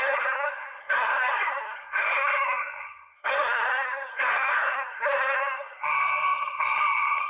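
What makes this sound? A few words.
dog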